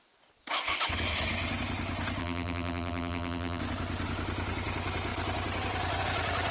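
A 2006 Suzuki SV650's 90-degree V-twin engine starts up a little under half a second in, catches at once and settles into a steady idle with a fast, even beat.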